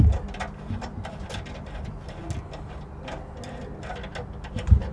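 Screwdriver tightening a rack-mounting screw on a metal equipment rack: a run of small, irregular metallic clicks and ticks, with a couple of soft thumps near the start and near the end. A steady low hum runs underneath.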